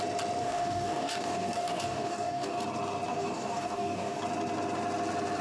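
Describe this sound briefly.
Drill press motor running at a steady pitch while its bit drills the neck-bolt holes through a wooden guitar body, with a few sharp clicks now and then.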